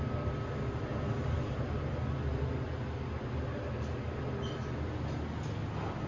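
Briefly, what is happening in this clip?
Montgomery traction elevator car in motion, heard from inside the cab as a steady low hum and rumble.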